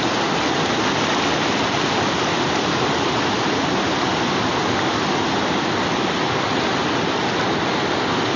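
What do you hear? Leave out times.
Fast-flowing river rushing steadily through rapids and over rocks.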